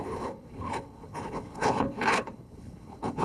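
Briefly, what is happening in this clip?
Split firewood knocking and scraping against a cast-iron wood stove as it is handled and loaded, in an irregular run of sharp knocks and rubs.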